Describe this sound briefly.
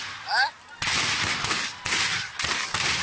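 Firecrackers packed in a burning Ravana effigy going off in a dense, rapid string of crackling bangs.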